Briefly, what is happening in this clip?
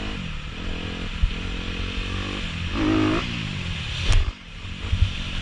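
Dirt bike engine revving up and down as it is ridden along a bumpy trail, its pitch climbing and falling again and again.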